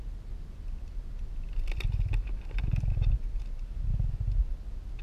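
A freshly landed fish flapping on the plastic deck of a kayak: bouts of low thumps mixed with sharp clicks and rattles, starting about one and a half seconds in and coming in several bursts.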